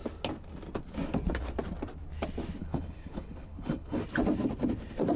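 Irregular scraping, creaking and clicking of a car's plastic rear bumper cover being pulled and worked at by gloved hands, getting denser and louder near the end.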